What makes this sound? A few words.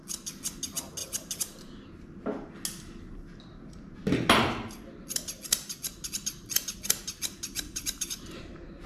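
scissors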